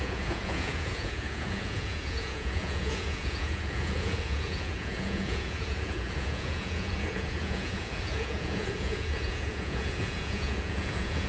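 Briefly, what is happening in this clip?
Loaded oil tank cars of a freight train rolling past, their steel wheels on the rails making a steady, loud rumble.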